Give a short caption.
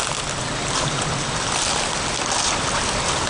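Rustling and crunching as someone walks through dry leaf litter and sticks.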